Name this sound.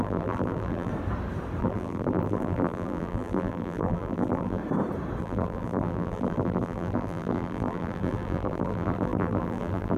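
fireworks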